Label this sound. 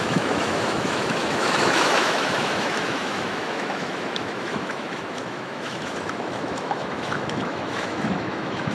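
surf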